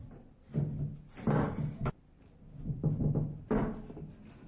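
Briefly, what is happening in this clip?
Wooden swing parts being handled on a wooden workbench: a series of about five wooden knocks and scrapes as the curved side boards are set against the slatted seat.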